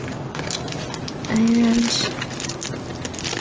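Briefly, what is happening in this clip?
Clear plastic packaging of paper craft tags being torn open and crinkled by hand: scattered sharp crackles.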